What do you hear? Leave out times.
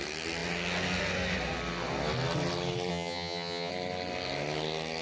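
Racing automatic (CVT) scooters passing one after another at full throttle, each engine note rising as it approaches and dropping away as it goes by, about six passes in all.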